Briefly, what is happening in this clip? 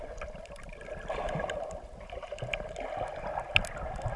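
Water gurgling and sloshing, muffled as heard underwater, with scattered clicks and low knocks.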